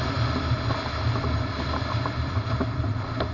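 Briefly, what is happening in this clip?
Low, steady rumble of wind on the microphone and road noise from a bass boat being towed on its trailer behind a pickup truck.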